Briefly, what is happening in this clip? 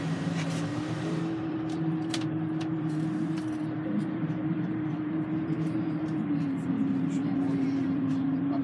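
Bus cruising at highway speed, heard from inside the cabin: a steady engine and drivetrain drone over road noise.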